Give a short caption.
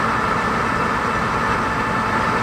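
A river ferry launch's engine running steadily underway, heard on board as a constant drone with a few steady tones.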